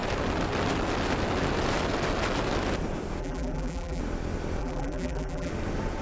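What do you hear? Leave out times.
TVS Ronin's single-cylinder engine running steadily at highway cruising speed, around 90 km/h, under a constant rush of wind on the microphone.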